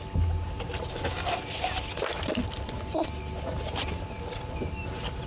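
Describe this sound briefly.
Close knocks, taps and scrapes as vervet monkeys handle and clamber over the equipment right by the microphone.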